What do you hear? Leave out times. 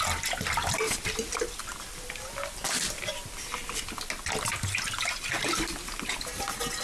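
Rabbits eating dry grain from a tray and shifting about on straw.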